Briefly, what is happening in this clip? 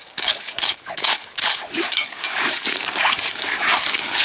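River gravel and stones scraped and clattering as they are dug out by hand and with a machete blade, in rapid irregular strokes.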